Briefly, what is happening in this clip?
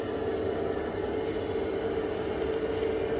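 Steady whine of radio-controlled model construction machines' electric drive motors and gearing.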